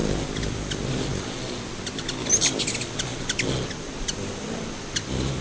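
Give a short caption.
Ruby-throated hummingbird wings humming as it hovers, the buzzy hum swelling and fading.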